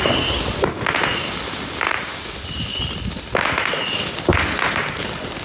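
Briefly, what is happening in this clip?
Consumer fountain firework spraying with a hiss and irregular sharp crackles and pops.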